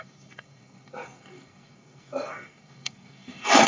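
Sliding-blade paper trimmer cutting a strip off a cardstock panel: a short rasp of the blade running along its rail, ending in a sharp click, near the end.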